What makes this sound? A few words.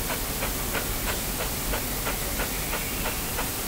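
ticking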